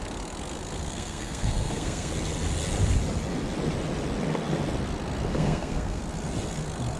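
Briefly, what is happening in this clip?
Fat bike riding over a dry, leaf-covered dirt trail: a continuous rough rush of the wide tyres crunching through leaves and dirt, with bike rattle and some wind on the microphone.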